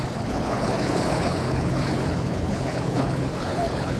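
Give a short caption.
Choppy inlet water surging and splashing against a rocky jetty, with wind buffeting the microphone.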